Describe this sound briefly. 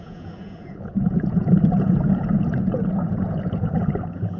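Scuba regulator breathing underwater.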